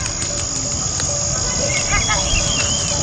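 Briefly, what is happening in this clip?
A steady high-pitched insect drone, with a few short bird chirps and scattered sharp clicks over it.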